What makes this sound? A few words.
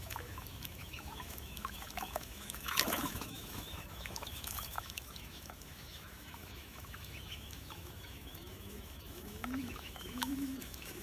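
ducklings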